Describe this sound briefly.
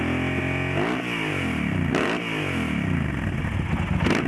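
Yamaha TDM 900's parallel-twin engine running through an aftermarket Creptus exhaust. It idles, is revved up slowly.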